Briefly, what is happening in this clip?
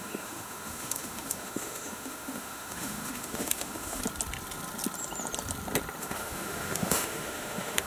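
Small tits feeding at winter feeders.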